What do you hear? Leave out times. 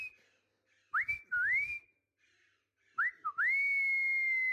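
Repeated whistling, around one high pitch.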